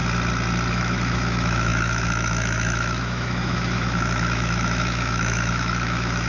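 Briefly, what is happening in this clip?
Diesel engines of a JCB backhoe loader and a Tata tipper truck running steadily during soil loading.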